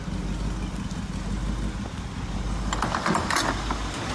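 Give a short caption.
Box truck's roll-up rear cargo door clattering.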